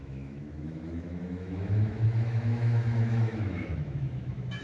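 A motor vehicle's engine drives past, growing louder to a peak about halfway through, then dropping slightly in pitch and fading. A brief high-pitched squeak comes near the end.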